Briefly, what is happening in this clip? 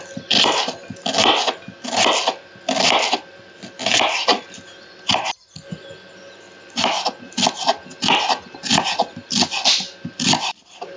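Kitchen knife slicing an onion on a wooden cutting board.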